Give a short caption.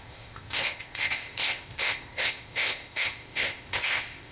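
Hand-held pepper mill grinding black pepper.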